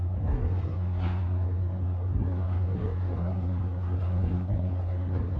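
Fishing vessel's engines and machinery running with a loud, steady low hum.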